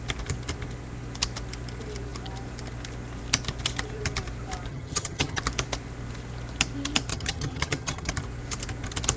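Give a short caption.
Typing on a computer keyboard: irregular runs of key clicks with short pauses between words.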